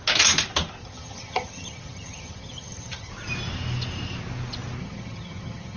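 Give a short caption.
A single .22 LR shot from a Bergara B14R bolt-action rifle, a sharp crack with a fading echo.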